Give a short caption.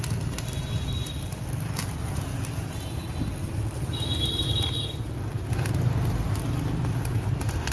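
Stick-welding arc from a Classic ZX7-200CL inverter welder crackling and sizzling steadily as the electrode burns along a steel bar, with a low hum underneath.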